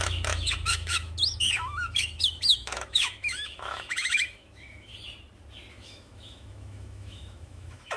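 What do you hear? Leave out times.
Javan myna singing in three bouts: fast runs of rattling, clicking chatter mixed with short whistled notes.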